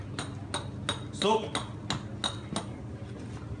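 Hand hammer striking an alabaster blank to rough out a vase. The taps are sharp and ringing, about three a second, for roughly the first three seconds.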